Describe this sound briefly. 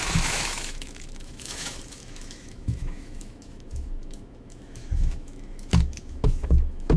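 Foil trading-card pack wrappers being torn open and crinkled by hand.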